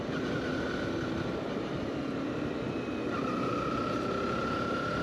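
Motorcycle riding on a city road, heard from the rider's position: steady engine running with dense wind and road noise, and a thin steady whine that holds one pitch, briefly near the start and again from a little past halfway.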